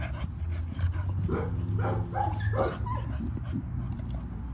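Dogs giving a run of short yips and whines, several in quick succession from about one and a half seconds in, over a steady low hum.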